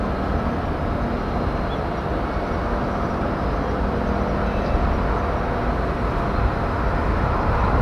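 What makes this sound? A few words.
ambient noise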